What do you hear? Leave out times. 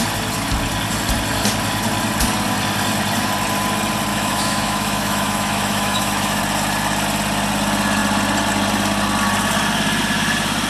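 Kubota B21X compact tractor's diesel engine running steadily at an even speed.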